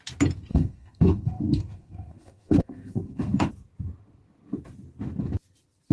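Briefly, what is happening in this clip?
Handling noises from assembling a wooden beehive super: wooden boards, clamps and a strap being shifted and knocked.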